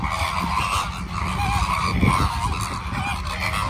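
A flock of greater flamingos calling: many overlapping goose-like honks and chatter, over a steady low rumble.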